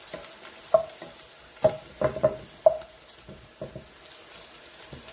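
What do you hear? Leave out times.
Sliced onions and green chillies sizzling in oil in a metal saucepan, stirred with a wooden spatula.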